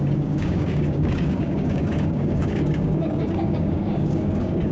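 Cabin noise of an Ikarus 260.50 city bus under way: its diesel engine runs steadily with a low hum, and irregular light rattling sounds over it.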